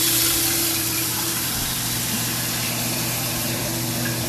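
Kitchen sink faucet running full into a small saucepan, a steady hiss of water filling the pan.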